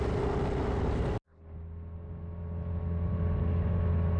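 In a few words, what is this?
outboard motor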